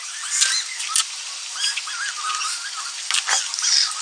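A few small clicks and taps of a pen being put down and handled on an open notebook on a wooden desk, the sharpest right at the start and another about a second in.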